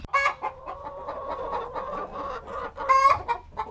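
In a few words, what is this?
animal calls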